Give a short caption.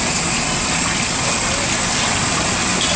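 Chapli kababs frying in a large flat pan of oil, a steady hiss over a continuous low rumble.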